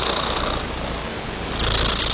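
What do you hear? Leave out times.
Tabby-and-white domestic cat purring continuously.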